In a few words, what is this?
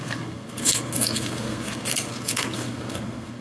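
clicks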